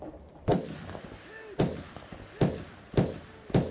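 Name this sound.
rifle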